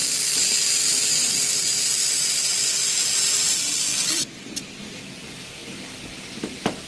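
N-gauge model turntable's drive running with a steady, high whirring hiss while the bridge rotates, stopping abruptly about four seconds in. A few light clicks follow.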